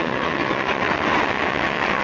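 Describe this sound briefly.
Two vehicles pass by, each swelling up and fading away.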